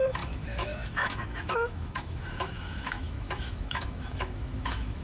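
Clock ticking steadily, about two ticks a second, with two short gasps from a person near the start and just before two seconds in.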